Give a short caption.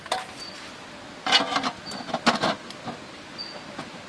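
Upturned aluminium bowl being set over a steel wok as a steaming lid.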